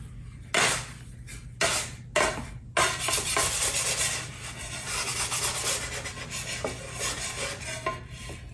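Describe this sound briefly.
Metal bench scraper scraping pie dough loose from the countertop while the dough is rolled onto a wooden rolling pin.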